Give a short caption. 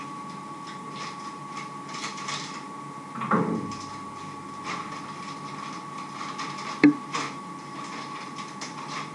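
Frozen mixed vegetables tipped from a plastic bag into a cooking pot.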